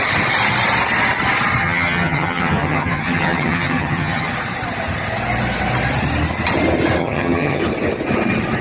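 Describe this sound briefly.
Heavy vehicle engines running in a steady low rumble.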